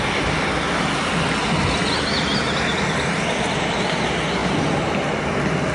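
Steady, even rushing background noise of an airport terminal hall, with no clear single source standing out.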